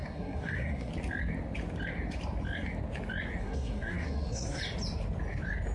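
A bird calling over and over, a short call repeated about twice a second, with a brief higher-pitched call from another bird near the end. A low rumble of movement lies beneath.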